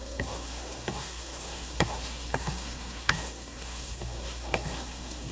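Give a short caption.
Ground beef with peppers and scallions sizzling in a nonstick frying pan as it is stir-fried.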